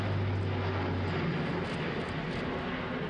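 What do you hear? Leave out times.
Airbus A400M's four TP400 turboprop engines and eight-bladed propellers, a loud steady propeller drone with a low hum.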